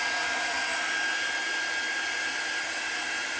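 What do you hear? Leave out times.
Small handheld craft drying tool blowing steadily, a constant rush of air with a thin steady whine over it. The sound strikes its user as weird and odd.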